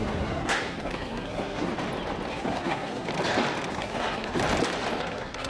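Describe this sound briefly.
Steel framework of a fairground ride being moved during assembly.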